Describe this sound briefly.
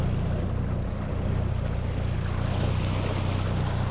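Small tiller-steered outboard motor running steadily, pushing the boat along under way.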